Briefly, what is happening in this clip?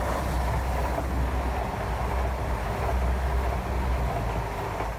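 Class 222 Meridian diesel multiple unit running through the station without stopping.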